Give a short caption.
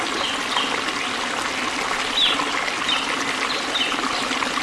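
Steady trickling of running water.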